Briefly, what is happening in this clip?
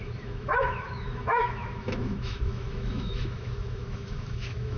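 Honeybees buzzing steadily in an opened hive.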